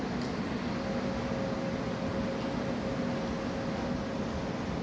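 A Korail Class 341000 electric multiple unit standing at the platform with its onboard equipment humming steadily. A thin steady whine comes in about a second in and stops near the end.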